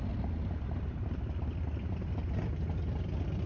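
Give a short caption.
A Harley-Davidson V-twin motorcycle engine, likely a 1997 Dyna Low Rider, runs steadily close to the microphone.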